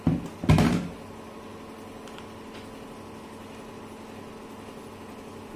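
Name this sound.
thump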